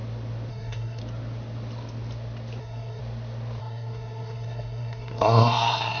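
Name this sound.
drinking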